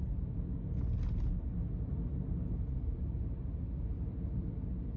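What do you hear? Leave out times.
Steady low rumble of a car driving, as heard from inside the cabin: engine and tyre noise.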